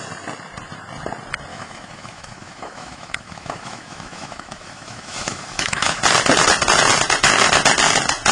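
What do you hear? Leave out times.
Ground fountain firework hissing steadily as it sprays sparks, with scattered pops.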